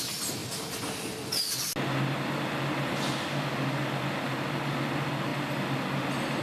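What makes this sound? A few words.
packing machine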